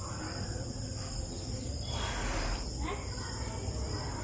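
Steady high-pitched outdoor insect calls, with a brief rustling noise about two seconds in.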